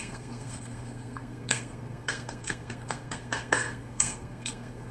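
Close-miked wet chewing and lip smacking on a mouthful of stuffed pizza: a run of short, sharp mouth clicks, thickest in the middle, over a steady low hum.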